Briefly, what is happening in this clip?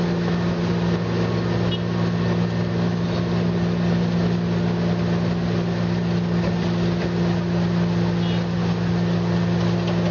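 A concrete mixer truck's diesel engine runs with a steady hum.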